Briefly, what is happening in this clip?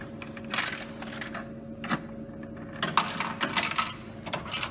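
50p coins clattering through a vending machine's coin mechanism and dropping into the return tray, again and again in short clusters of clinks and clicks, over a steady hum.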